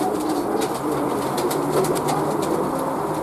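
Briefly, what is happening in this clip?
Pigeons cooing continuously in a low, overlapping chorus, with a common starling's short gliding whistles and bursts of clicking over the top.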